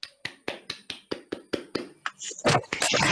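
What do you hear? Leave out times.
Applause over a video call.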